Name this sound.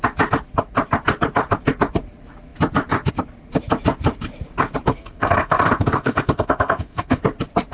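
knife chopping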